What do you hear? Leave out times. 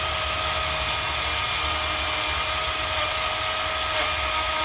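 Milwaukee M18 FUEL 14-inch cordless brushless chainsaw spinning up with a quick double rev.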